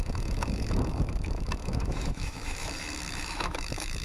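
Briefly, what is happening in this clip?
Cyclocross bike ridden fast over grass and rough dirt, heard from a handlebar-mounted camera: a steady rumble of wind on the microphone and the bike rattling over the bumps, with scattered sharp clicks.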